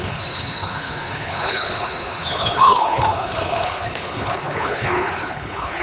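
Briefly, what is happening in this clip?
A basketball bouncing on a hardwood gym floor in repeated scattered strikes, with indistinct voices, all echoing in a large gym.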